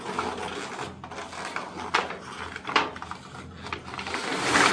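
Aluminium foil crinkling and rustling under hands as a large roasted fish is handled on it, with a few sharp crackles and a longer, louder rustle near the end.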